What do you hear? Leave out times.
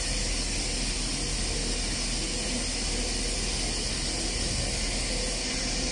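GB Railfreight Class 66 diesel locomotive and its freight wagons approaching slowly, heard mainly as a steady hiss over a low hum.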